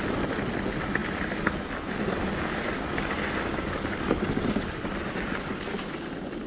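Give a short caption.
Wind rushing over the microphone and tyres rolling over rough ground as an e-bike rides downhill, with frequent small clicks and rattles from the bike.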